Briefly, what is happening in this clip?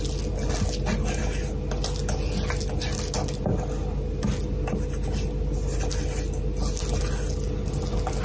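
Silicone spatula stirring and mashing a soft tofu mixture in a stainless steel bowl: faint wet squishing and scraping, with a few sharp taps of the spatula against the bowl.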